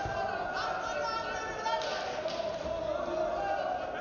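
Raised voices calling out across a wrestling hall over the grappling, with a few dull thumps from the wrestlers on the mat.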